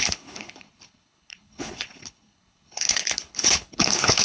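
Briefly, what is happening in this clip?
Plastic bags of kit parts crinkling and rustling as they are handled and lifted out of a cardboard box, in irregular bursts separated by short quiet gaps.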